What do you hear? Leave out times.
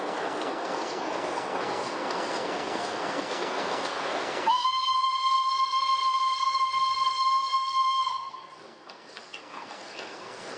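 Darjeeling Himalayan Railway toy train running with a steady rushing noise.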